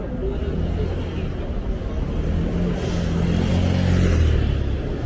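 A car passing close by on the street, its engine and tyre noise building to a peak about three and a half to four and a half seconds in and then falling away.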